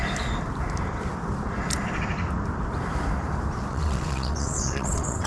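Birds calling outdoors over a steady low rumble, with a few short calls near the end and a couple of brief clicks.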